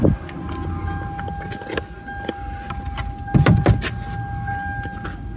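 Scattered clicks and knocks from handling and movement inside a minivan's cabin, with a dull thump near the start and one loud, sharp knock about three and a half seconds in, over a faint steady high hum.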